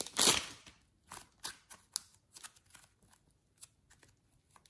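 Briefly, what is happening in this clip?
Plastic clay piping bags crinkling as they are handled and squeezed, in two longer bursts of rustling with scattered small clicks and pops between.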